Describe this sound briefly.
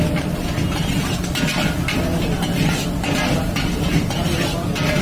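Chicken fried rice sizzling in a large steel wok as a metal ladle stirs and scrapes it.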